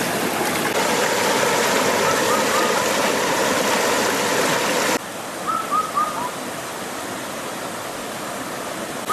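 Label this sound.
stream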